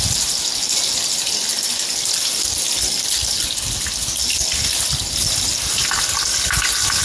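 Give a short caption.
Water running and trickling from an outdoor tap, faint and steady, as mangoes are rinsed under it.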